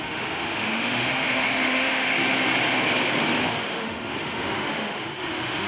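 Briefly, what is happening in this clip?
Wheeled farm tractor's engine under load, with a loud, dense running sound.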